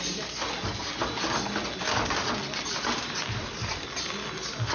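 Wooden spoon stirring and scraping leafy greens and quinoa around a pan, in irregular strokes with rustling.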